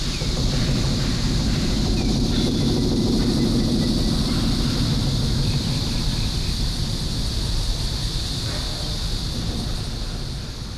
Sec., Zhongshan W. Rd., Xinwu Dist. - Viaduct construction
Viaduct construction, traffic sound, Cicada cry, birds sound
Taoyuan City, Taiwan, 26 July 2017